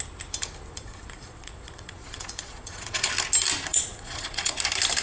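Bicycle chain links clicking and rattling as a new chain is threaded over the chainring and rear cogs. Faint light ticks at first, then a louder spell of rattling about three seconds in and again near the end.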